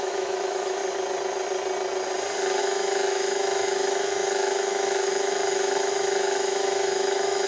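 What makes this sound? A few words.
stand mixer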